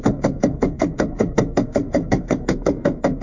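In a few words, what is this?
ratchet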